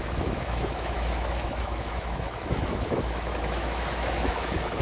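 Wind gusting over the microphone, with waves washing past the hull of a sailboat under sail.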